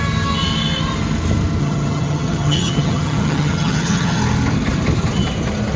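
Steady road and traffic noise heard from inside an open passenger rickshaw as it drives, with a couple of short horn toots about half a second in and again around two and a half seconds in.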